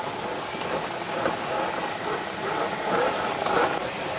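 Axial SCX10 II scale RC crawler's electric motor and drivetrain gears whining as it crawls over rocks, the whine rising and falling with the throttle, with a few scattered clicks.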